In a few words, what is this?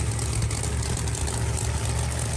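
car engine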